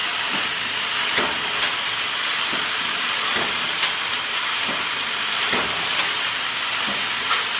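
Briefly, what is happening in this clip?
Automatic bolt-forging line with induction heating running.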